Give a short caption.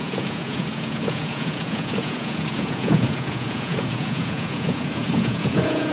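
Rain falling on a moving car, heard from inside the cabin, a steady hiss mixed with road noise.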